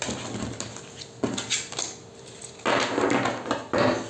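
A deck of oracle cards being handled and shuffled by hand: a few soft card clicks, then two brief rushes of riffling card noise about three and four seconds in.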